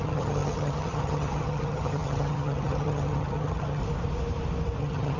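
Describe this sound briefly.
Inside an MTR East Rail Line MLR electric train carriage: the steady rumble of the train running along the track, with a constant hum over it and no change in pace.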